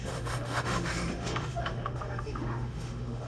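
Knife sawing back and forth through a crusty sourdough loaf on a wooden bread board, the crust crackling in short repeated rasps.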